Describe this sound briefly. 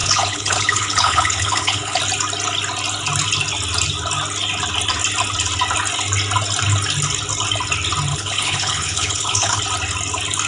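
Aquarium water running and splashing steadily, with a steady low hum underneath.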